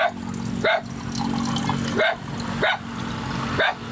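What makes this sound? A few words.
dog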